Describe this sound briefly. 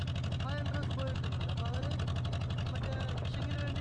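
A motorboat's engine running steadily at constant speed, with people's voices talking over it.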